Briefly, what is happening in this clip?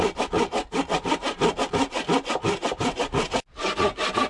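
Hand saw cutting through a wooden pole in steady back-and-forth strokes.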